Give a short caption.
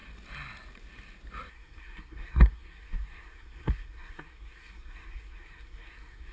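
Mountain bike tyres rolling through a thick layer of dry fallen leaves, a steady rustling hiss, with a few sharp knocks as the bike jolts over bumps.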